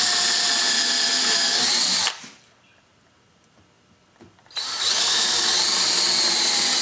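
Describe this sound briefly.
DeWalt cordless drill boring screw and dowel holes into pine stool legs.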